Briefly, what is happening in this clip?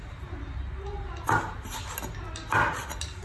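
Steel cleaver chopping through a knob of root onto a wooden chopping board.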